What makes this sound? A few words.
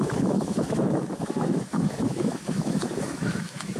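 voices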